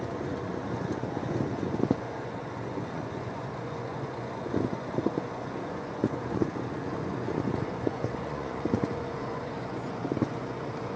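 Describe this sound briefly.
City street ambience.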